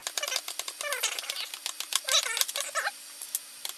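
A sharp pick being punched through FEP film into the screw holes of a resin-printer vat frame, making a rapid scatter of small clicks and crackles. Three short squeaky pitched sounds come about one, two and a half, and three seconds in.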